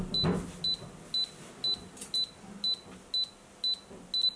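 Camera self-timer beeping, short high beeps about twice a second, switching near the end to a rapid run of beeps as the countdown nears the shutter release.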